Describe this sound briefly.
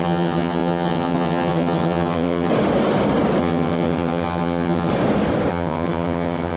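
Tokyo Metro Marunouchi Line 02-series subway trains running through an underground station: rumble of wheels on rail with the motors' whine gliding up and down in pitch.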